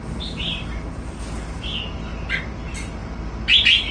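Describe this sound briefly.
Red-whiskered bulbuls calling.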